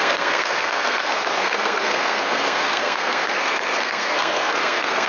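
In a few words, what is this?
applause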